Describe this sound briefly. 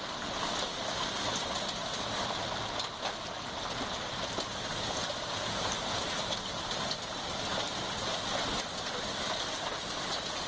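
Heavy hail pelting the ground in a dense, steady clatter of countless small impacts.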